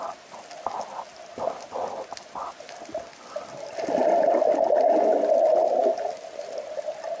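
Muffled underwater water sound picked up through an action camera's housing as a freediver dives down: a series of short swishes, then a louder rush of water starting about halfway through that fades near the end.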